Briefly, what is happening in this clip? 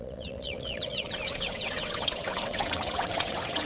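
Small fountain's water pouring and splashing into its stone basin, with many quick high plinks of drops.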